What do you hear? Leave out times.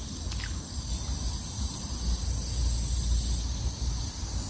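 Insects chirring steadily and high-pitched.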